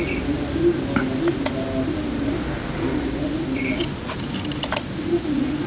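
Small birds chirping over and over, with a dove cooing underneath, and a few soft clicks.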